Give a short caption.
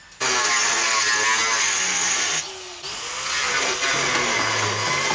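Angle grinder cutting into a steel stair railing, the wheel screaming against the metal.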